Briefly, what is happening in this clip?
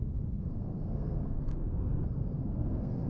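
Wind buffeting the microphone of a camera carried by a skier going downhill, with the hiss and scrape of skis on hard-packed snow that swells and fades with the turns.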